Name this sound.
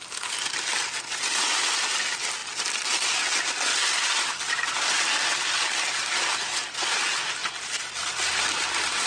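tissue paper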